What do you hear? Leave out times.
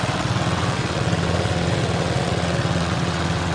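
Fordson tractor engine running steadily in first gear, turning the roller-chain drives and screw drums with no load on them.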